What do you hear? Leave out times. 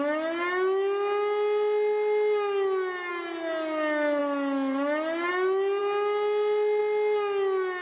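E57 civil-defence motor siren sounding the 'Warnung' signal.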